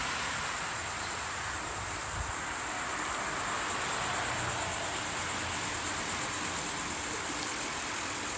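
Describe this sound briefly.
Steady high-pitched chorus of insects, over a soft even rush of wind and tyre noise from a bicycle rolling along a paved path.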